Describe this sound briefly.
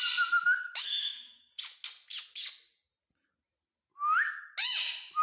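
Male Indian ringneck parakeet calling.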